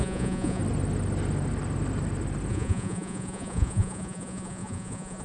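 Low steady hum of a vehicle engine that drops away about three seconds in, under a steady high trill; a single knock about four seconds in.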